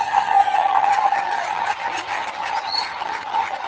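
A voice holds a long shout for the first second, then an audience claps and cheers, and the applause slowly dies down.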